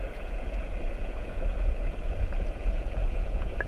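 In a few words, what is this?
stream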